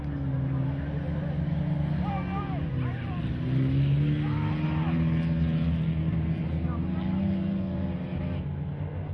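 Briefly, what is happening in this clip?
Engines of off-road race vehicles running hard, their pitch rising and falling as they rev, with people's voices over them.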